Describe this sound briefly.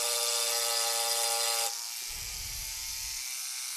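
Rotary engraving tool with a round-tip diamond burr whining steadily while it grinds lines into the back of a mirror.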